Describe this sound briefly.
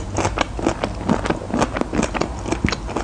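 Close-miked chewing of a mouthful of quiche with shortcrust pastry.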